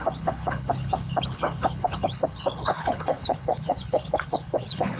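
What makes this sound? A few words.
hen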